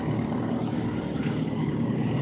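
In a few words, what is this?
engine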